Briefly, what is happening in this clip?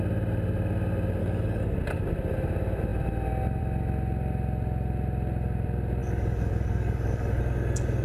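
Suzuki Boulevard C90T V-twin cruiser engine running steadily at road speed.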